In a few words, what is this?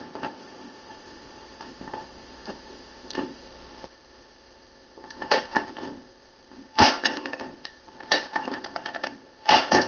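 cordless drill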